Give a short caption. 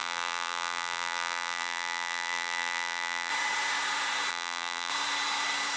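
Conair Cord Keeper handheld hair dryer running steadily, a rush of air with a steady high whine, heating foil-wrapped dyed hair.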